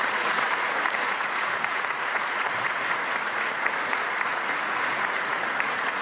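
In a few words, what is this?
applause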